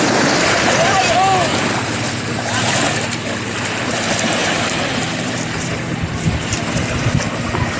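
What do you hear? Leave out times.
Small waves washing up onto a sandy shore in a steady hiss.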